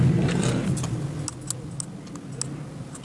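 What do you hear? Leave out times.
Computer keyboard typing in irregular clicks.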